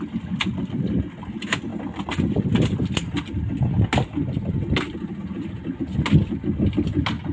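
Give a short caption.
Small outboard motor of a wooden fishing boat running, with wind on the microphone, a rough low rumble that rises and falls.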